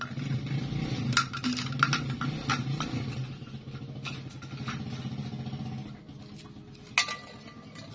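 An empty plastic bottle clattering on concrete as a dog plays with it, with several sharp knocks. Underneath is a steady engine hum that drops away about five and a half seconds in.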